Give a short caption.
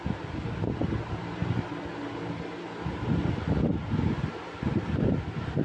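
Cake batter being stirred fast by hand in a plastic mixing bowl: a run of dull, irregular thumps and scrapes, with a steady fan-like hum underneath.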